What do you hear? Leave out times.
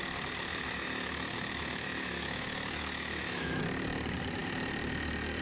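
Cordless power tool running with a steady motor whine against wood framing.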